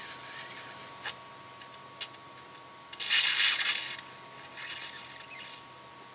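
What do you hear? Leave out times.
Fermentation gas hissing and sputtering out through an airlock clogged with imperial stout krausen, the foam forced up and out of its top by a vigorous primary fermentation. Irregular hissing spurts.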